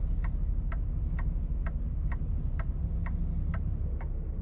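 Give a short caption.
Semi truck's diesel engine running low and steady, heard from inside the cab.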